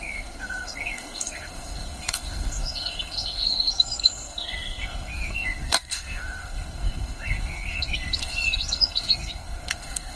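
A single shot from a silenced air rifle about five and a half seconds in, sharp and by far the loudest sound, with birds chirping throughout. A smaller click comes about two seconds in.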